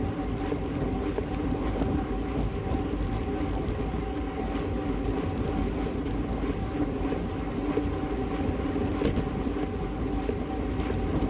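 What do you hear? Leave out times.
Steady wind rush and tyre rumble on a bike-mounted camera of a road bike riding at about 25 mph, a constant drone with a held hum, and a few faint clicks.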